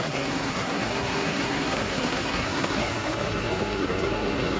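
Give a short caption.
Cummins ISB 6.7-litre six-cylinder diesel engine of a Freightliner M2 106 truck idling steadily.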